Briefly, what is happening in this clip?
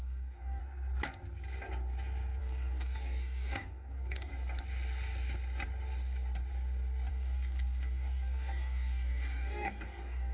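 Case skid steer loader's diesel engine running steadily with a deep drone, with scattered clanks and scrapes as the loader works sand and dirt.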